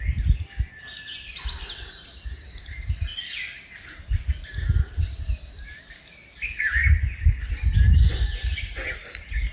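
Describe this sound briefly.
Birds calling in the woods.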